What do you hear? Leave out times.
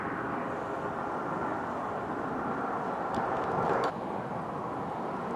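Highway traffic passing on the adjacent lanes.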